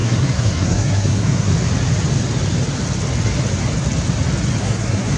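Steady low background rumble with a faint hiss, with no distinct events standing out.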